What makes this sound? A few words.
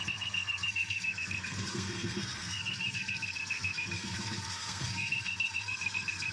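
whistle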